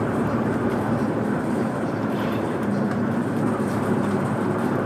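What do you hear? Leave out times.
City bus engine and road noise heard from inside the cabin while driving, a steady drone with a shifting engine note.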